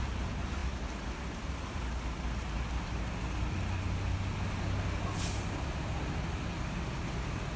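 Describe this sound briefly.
Intercity coach bus's diesel engine rumbling as it pulls away across the terminal lot.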